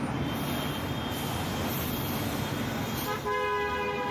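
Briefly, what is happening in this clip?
Car horns honking in support of roadside protesters over steady traffic noise.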